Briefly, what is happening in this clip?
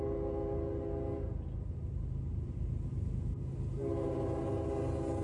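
CSX diesel locomotive's multi-note air horn sounding the grade-crossing signal.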